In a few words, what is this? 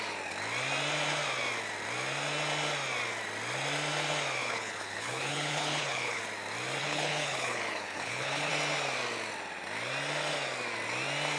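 hedge trimmer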